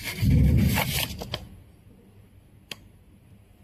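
Rustling and crackling of a paper receipt being handled at a small thermal receipt printer, with dull thumps. A single sharp click follows near the end.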